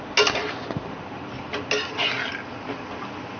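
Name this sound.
spoon and pot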